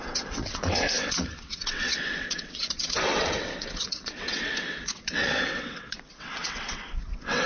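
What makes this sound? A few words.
climber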